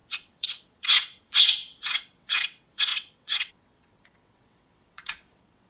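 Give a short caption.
Knurled adjusting nut of a Whitman & Barnes monkey wrench being turned by thumb, its screw driving the sliding jaw along the bar.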